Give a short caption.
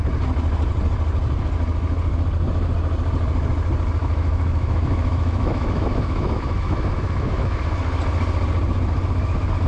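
Motor vehicle running steadily: an even low hum with a broad rush of noise over it, holding the same level throughout.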